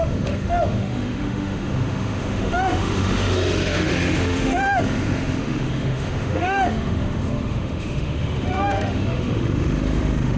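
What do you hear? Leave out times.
Street traffic.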